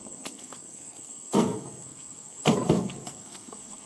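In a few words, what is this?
fruit bunches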